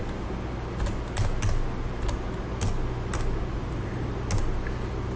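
Computer keyboard typing: about a dozen separate key presses at an unhurried, uneven pace.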